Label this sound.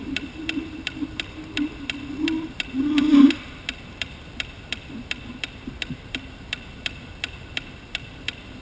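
ticking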